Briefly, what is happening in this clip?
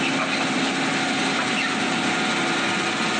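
Ballast shoulder-cleaning machine at work: its engines running and the digging wheel chewing through trackside ballast, a loud, steady mechanical din with a few faint held tones.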